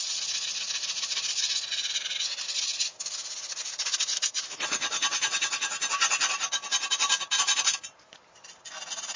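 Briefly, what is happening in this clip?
Small hand file rubbing on the bare metal body of a diecast model car, scraping in spells of strokes with short pauses.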